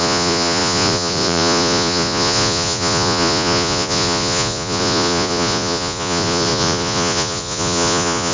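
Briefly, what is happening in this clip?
E6010 stick-welding arc on DC positive running a vertical-up root pass: a steady, crackling hiss with brief dips in level now and then. It is the roar of the arc ripping out the back of the joint, the sign of a keyhole burning through for full root penetration.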